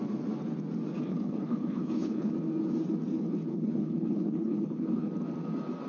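Passenger train running, heard from inside the carriage: a steady low rumble with a faint high whine, swelling a little in the middle and easing off near the end.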